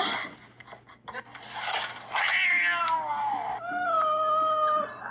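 Cat meowing: a long call falling in pitch about halfway through, then a steadier held call, with brief sharp sounds before it and near the end.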